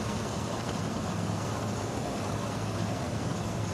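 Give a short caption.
Steady running noise of a motor vehicle: an even engine hum under a wash of road noise, unchanging throughout.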